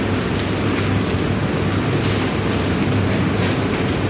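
Steady hiss-like noise of a large hall with a low hum, with a few faint clicks.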